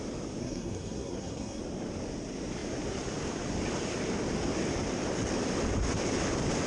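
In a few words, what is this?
surf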